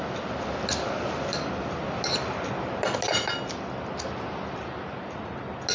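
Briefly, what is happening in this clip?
Metal fork and spoon clinking and scraping on a ceramic plate while eating, a scattering of sharp clinks.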